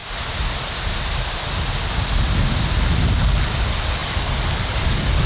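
Outdoor wind ambience in an open meadow: a steady hiss of moving grass and leaves over an uneven low rumble of wind on the microphone.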